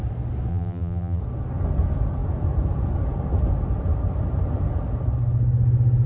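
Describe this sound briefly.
Road and engine noise inside a Ram pickup's cab at highway speed: a steady low rumble and hum.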